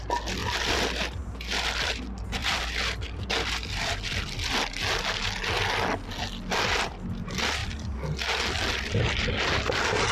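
Clear plastic bag crinkling in irregular bursts as a cookware pan is pulled out of it by hand, with one sharp knock near the end.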